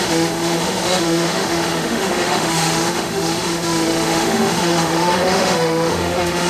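Fishing boat's engine and hydraulic deck machinery running with a steady, even drone while the seine net is hauled in.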